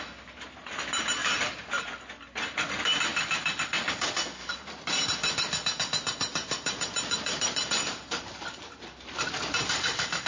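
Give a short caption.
Excavator-mounted hydraulic rock breaker hammering hard rock boulders.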